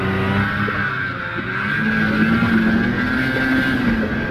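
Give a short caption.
Old Ski-Doo snowmobile's two-stroke engine running under load through deep powder.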